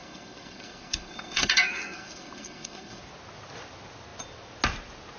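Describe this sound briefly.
Hatchet work on wood.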